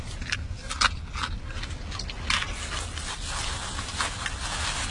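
A dog chewing and crunching food: short, irregular crunches and clicks.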